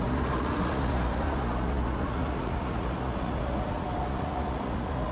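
Road traffic noise: a vehicle driving along the road past the microphone, a steady rush of engine and tyre noise.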